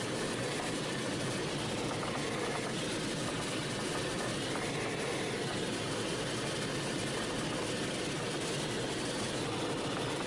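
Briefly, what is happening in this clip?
Steady rush of airflow around an Astir CS 77 glider's canopy and airframe, heard from inside the cockpit as it descends on its landing approach with the landing gear extended. There is no engine.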